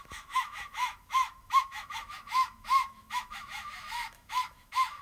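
Plastic toy recorder blown in short, breathy toots on one high note, about two or three a second, each note bending up and back down in pitch.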